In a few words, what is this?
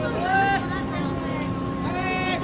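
shouting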